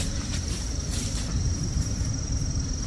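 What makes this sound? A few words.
insect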